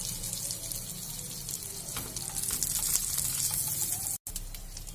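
Marinated chicken tikka pieces frying in hot oil and butter in a frying pan: a steady sizzle with fine crackling.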